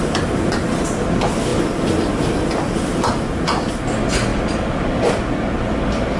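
Steel ladle and spatula clinking and scraping against a wok during stir-frying: scattered sharp metal clicks over a steady low rush of noise.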